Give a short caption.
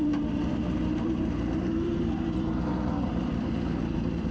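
Drag-racing motorcycle engines held at steady high revs, the pitch holding level and stepping up or down now and then.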